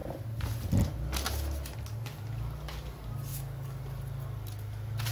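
A hand handling a newspaper-wrapped parcel on a table: a single knock on the tabletop about a second in, then crinkling newspaper as the wrapped package is gripped and lifted, the crinkle loudest near the end. A low steady hum runs underneath.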